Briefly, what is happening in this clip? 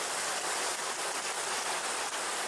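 Water rushing steadily over a small rocky cascade in a mountain stream, loud and even.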